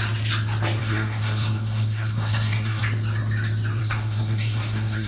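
Water sheeting down the glass panel of a water-wall fountain and splashing onto the pebble bed of its basin: a steady trickling and splashing, with a steady low hum underneath.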